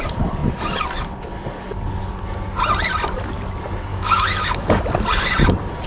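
Spinning reel being wound in short spurts, about every second or so, as a hooked kingfish is pumped up to the boat. Wind rumble on the microphone and a low steady hum lie underneath.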